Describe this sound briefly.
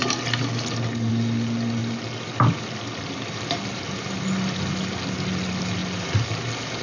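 Beef and chickpeas sizzling in hot oil in an aluminium pot while a spoon stirs them and clicks against the pot's metal side.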